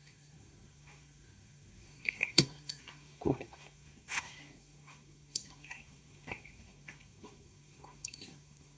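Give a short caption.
Close-miked chewing of a Hershey's chocolate chip cookie.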